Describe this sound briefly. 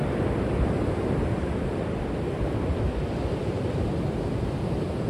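Ocean surf breaking on an offshore reef: a steady, even wash of waves.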